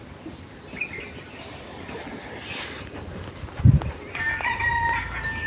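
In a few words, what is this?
rooster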